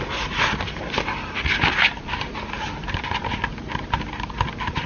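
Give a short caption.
Fingertips tapping and scratching on the paper page of a picture book: many quick, light taps.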